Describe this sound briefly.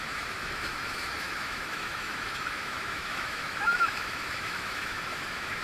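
River water rushing over rapids, a steady hiss.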